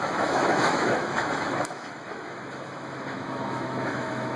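Masonry tower collapsing under an excavator's push: a dense crashing rush of falling rubble for about two seconds, which drops off suddenly to quieter steady noise.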